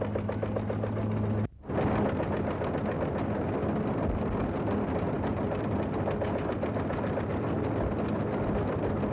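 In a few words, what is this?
machinery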